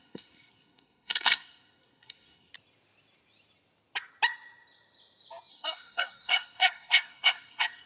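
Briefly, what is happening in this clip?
Wild turkey calling: a few sharp clucks.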